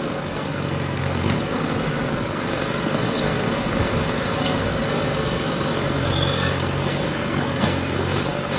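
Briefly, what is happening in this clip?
JCB 3DX backhoe loader diesel engines running steadily under load while digging soil.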